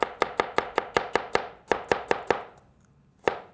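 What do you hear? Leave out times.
Chef's knife slicing an onion into thin julienne strips on a cutting board.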